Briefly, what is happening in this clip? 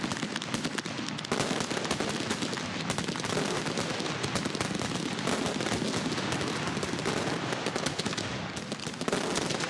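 Fireworks going off without a break.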